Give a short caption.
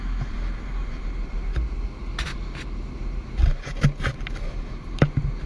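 Steady low rumble of a moving vehicle.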